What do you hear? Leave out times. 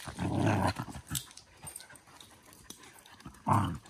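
A dog growling during play: about five short, rough growls with pauses between them. These are play growls, not aggression.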